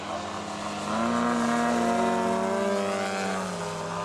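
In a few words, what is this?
model airplane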